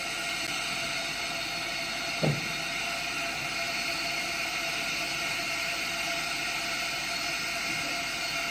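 Northern Pacific 924, a 0-6-0 steam switcher, standing and hissing steadily as steam escapes around its cylinders and front end. A single short knock sounds about two seconds in.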